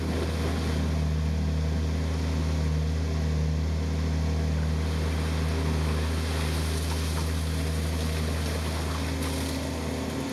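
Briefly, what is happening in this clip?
Yanmar ViO55 mini excavator's diesel engine running steadily as it digs.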